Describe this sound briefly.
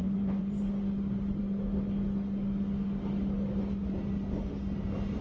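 Inside a moving passenger train coach: a steady low hum over a constant rumble, with a few faint clicks from the running gear.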